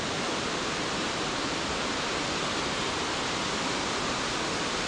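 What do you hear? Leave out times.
Rushing water of a waterfall and river, a steady, even roar, with a few brief low bumps of wind on the microphone.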